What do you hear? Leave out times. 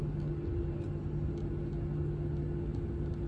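Steady low drone inside the cabin of a Boeing 737-700 on the ground at low power: a rumble with two steady hum tones.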